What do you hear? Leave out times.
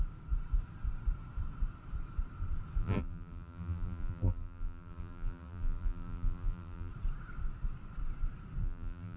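Wind buffeting an action camera's microphone: an irregular low rumble that rises and falls without a steady beat.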